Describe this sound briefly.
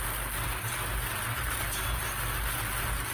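Numbered balls rattling and tumbling inside a hand-cranked wire bingo cage as it is spun, a steady continuous clatter.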